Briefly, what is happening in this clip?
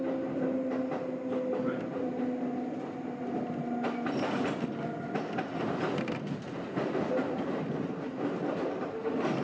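Kintetsu 1220 series train running, heard from inside the car.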